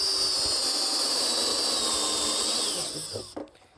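Cordless drill with a step bit boring a hole through the plastic top of a 55-gallon barrel. It runs steadily with a high whine for about three and a half seconds, the pitch sagging slightly near the end before it stops.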